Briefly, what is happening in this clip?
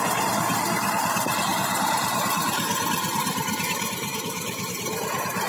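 Two-wheel walk-behind power tiller's single-cylinder diesel engine running steadily under load as its cage wheels work a flooded rice paddy.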